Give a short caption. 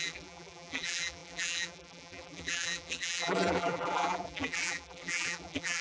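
Lego Power Functions servo motor whirring in short bursts, mostly in close pairs, as it turns its arm out and back to centre on the remote's commands.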